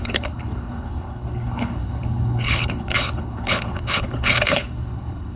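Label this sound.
ratchet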